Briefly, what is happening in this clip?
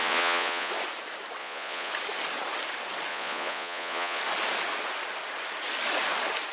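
Small waves breaking and washing up a sandy beach.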